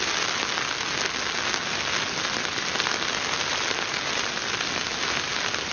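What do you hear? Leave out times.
Steady rain falling: an even hiss with scattered faint drop ticks, unchanging throughout.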